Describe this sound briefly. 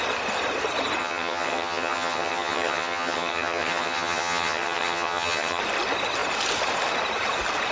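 Steady running-water ambience like a babbling stream: an even, constant rush of water, with a faint steady high tone running above it.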